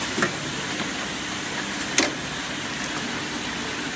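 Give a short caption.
Linear cap lining machine running: a steady hiss and low hum.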